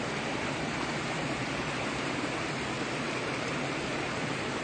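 Steady rush of running water, an even noise with no separate splashes standing out.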